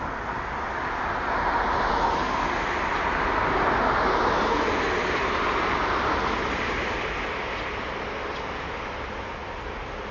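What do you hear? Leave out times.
Motor vehicles passing on a street.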